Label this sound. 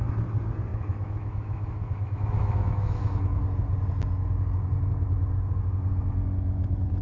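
snowmobile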